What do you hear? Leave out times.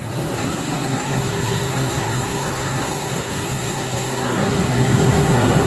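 Power drill boring a quarter-inch hole through a kayak outrigger cross tube and its L-bracket flange.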